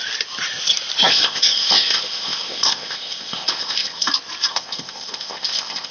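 Light, scattered clinks and scrapes of metal dishes being handled, with one sharp clink about three seconds in.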